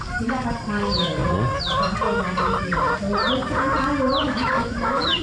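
A farmyard flock of chickens and helmeted guineafowl clucking and calling, with short high falling chirps repeating about once a second.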